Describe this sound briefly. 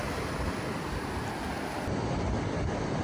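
Ocean surf washing onto the beach, with wind buffeting the microphone.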